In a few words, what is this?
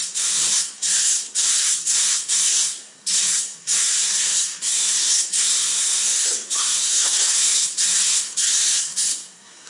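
spray gun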